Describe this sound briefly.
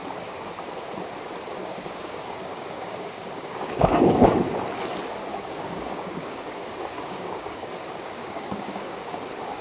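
Steady rush of a waterfall stream.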